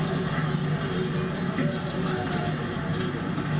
Sídliště Svobody, Phone booth
VNITRUMILIMETRU
Its site-specific sound instalation. Sounds of energic big cities inside bus stops and phone booths in small town.
Original sound record of Bejing by
Carlos Santos